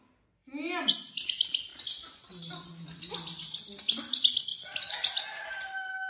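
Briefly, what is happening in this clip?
Infant macaques calling: a few short rising-and-falling coos.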